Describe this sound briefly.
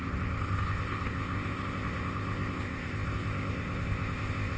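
ATV (quad bike) engine running steadily under way.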